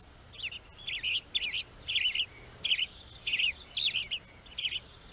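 A songbird singing: short, quick chirpy phrases repeated about twice a second.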